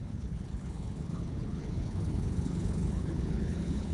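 Steady low rumble of outdoor background noise, with no distinct single event standing out.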